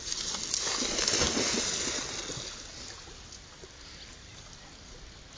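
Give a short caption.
Water splashing as a pit bull plunges in and paddles out after a thrown stick.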